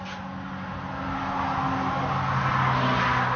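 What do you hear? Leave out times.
A vehicle passing by.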